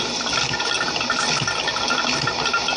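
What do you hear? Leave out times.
Liquid from a Cuisinart drip coffee maker running steadily down into the 10-cup carafe through its freshly cleaned lid, like a container being filled.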